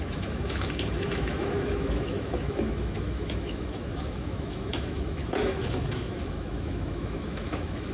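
Light clicks and rattles of a motorcycle fuel pump assembly and its wiring being worked out of the fuel tank opening, with a small knock about two and a half seconds in and a louder knock just before five and a half seconds in, over a steady low hum.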